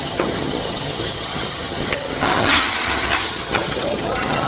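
Pork sizzling on a slotted tabletop grill plate over charcoal, a steady hiss, with a few sharp clicks of metal tongs on the grate about two to three seconds in.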